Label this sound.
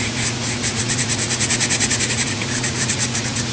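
colored pencil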